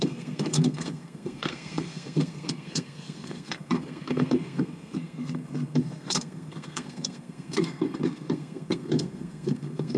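Hand screwdriver turning screws out of a pressed-steel fuel pump access cover, with irregular clicks and scrapes as the tip works in the screw heads and the screws turn in the metal.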